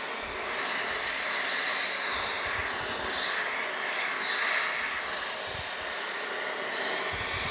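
Oxy-fuel torch with a rosebud heating tip burning with a steady hiss, with a few brief low rumbles in the flame. The flame is heating a seized steel nut toward red heat so that it will break loose.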